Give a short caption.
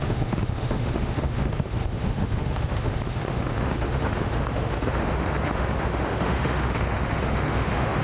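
Hexacopter drone's motors and propellers humming steadily, with wind rushing over the microphone.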